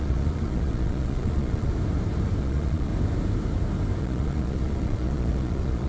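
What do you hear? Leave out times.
Steady road noise inside a car at highway speed: tyres and engine as a low, even rumble with no changes.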